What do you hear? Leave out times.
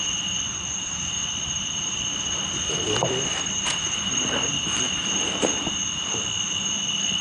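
Steady insect chorus trilling in two unbroken high tones.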